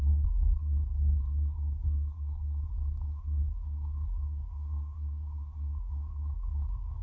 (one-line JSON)
{"title": "Mont-Saint-Guibert, Belgique - Cables", "date": "2016-07-10 16:40:00", "description": "Playing with cables on a strange architecture. Recorded with a contact microphone, stereo, placed onto two metallic cables.", "latitude": "50.66", "longitude": "4.62", "altitude": "146", "timezone": "Europe/Brussels"}